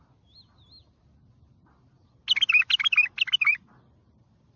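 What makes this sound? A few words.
bulbul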